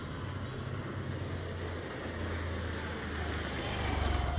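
A road vehicle's engine passing on the street, a low rumble that grows louder toward the end; a short pitched tone sounds right at the end.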